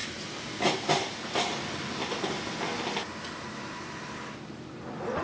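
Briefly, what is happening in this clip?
Water pouring and splashing, with a glass coffee carafe clinking, as a drip coffee maker's reservoir is refilled with clean water for a rinse cycle.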